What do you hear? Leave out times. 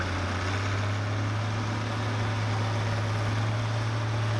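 Allis-Chalmers farm tractor engine running hard under full load while dragging a weight-transfer pulling sled: a loud, deep, steady drone that climbs a little early on, holds one pitch through most of the pull.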